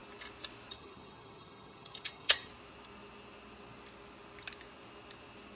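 Light clicks and taps of the plastic parts of a 1/48 Meng F-4G model kit being handled and pressed together in a dry test fit: a few small clicks, with one sharper click about two and a half seconds in. A faint steady hum runs underneath.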